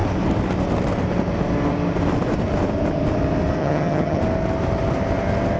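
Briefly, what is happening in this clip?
Motorcycle engine running at highway speed under a steady rush of wind on the microphone. Its pitch climbs slowly and drops back several times.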